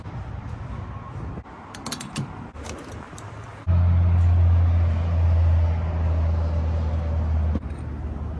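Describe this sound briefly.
Fuel-pump handling at a gas station: clicks and clatter as a pump nozzle is lifted and a grade button pressed, over a steady low vehicle hum.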